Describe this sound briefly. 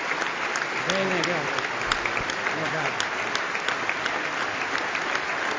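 Long ovation from a packed parliamentary chamber: dense, steady applause from hundreds of people clapping at once, with a few voices audible through it.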